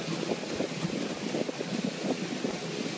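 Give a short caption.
Small aluminum boat under way: water slapping irregularly against the hull, mixed with wind buffeting the microphone.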